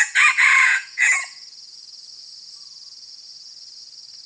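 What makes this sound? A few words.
rooster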